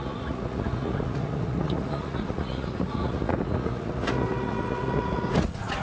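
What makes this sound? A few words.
car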